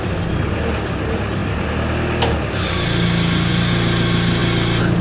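Manitou telehandler's diesel engine running as the hydraulics are worked through the freshly rebuilt spool valve block. A few light clicks come early on. About halfway through, the engine note rises and a hiss joins it for about two and a half seconds, then both drop back.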